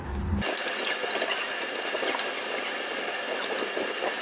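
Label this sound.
eating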